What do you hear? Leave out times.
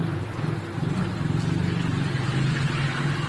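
Jalebis frying in hot oil in a wide iron karahi, the oil sizzling steadily.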